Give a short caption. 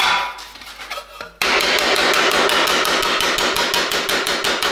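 Thin stainless steel sheet being worked on an anvil.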